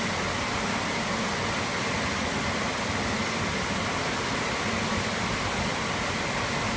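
Steady, even rushing hiss of running water in a fish hatchery's larval incubation system.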